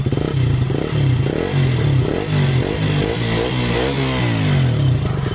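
KTM RC 200's single-cylinder engine running through an Akrapovic slip-on exhaust with its dB killer fitted: idling, then revved in a quick series of throttle blips, each rising and falling in pitch, settling back to idle near the end.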